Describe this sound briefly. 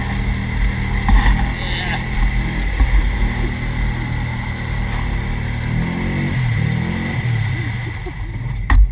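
ATV engine running and revving as the quad is driven through deep mud, wheels spinning and throwing mud. A sharp knock comes just before a sudden change to a louder, steadier engine note that climbs in revs a couple of times.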